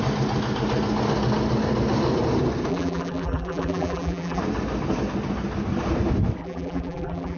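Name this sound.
vehicle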